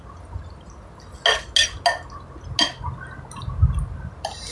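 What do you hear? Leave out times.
Metal spoon clinking and scraping against a ceramic soup bowl while eating noodles.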